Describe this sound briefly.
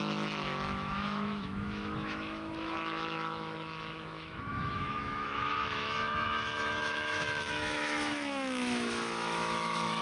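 Saito FG90R3 three-cylinder four-stroke radial petrol engine in a 1/5 scale Corsair model, running at flying power through repeated passes. The note swells as the plane nears and drops in pitch several times as it goes by.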